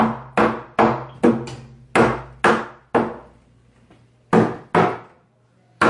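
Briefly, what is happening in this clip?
Hammer blows on a wooden 2x4 stud, knocking it tightly into place in the wall framing.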